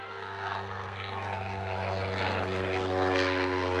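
Small propeller aircraft's piston engine running at a steady pitch, growing louder over the first few seconds and then holding level.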